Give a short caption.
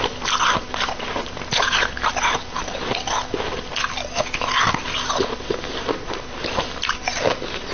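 A person chewing chunk ice close to the microphone: a dense, continuous run of quick, crisp crunches.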